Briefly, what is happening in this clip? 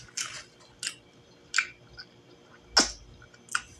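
Close-up mouth sounds of a person eating: chewing with wet lip smacks and clicks, coming in scattered bursts as she bites into and eats a boiled egg.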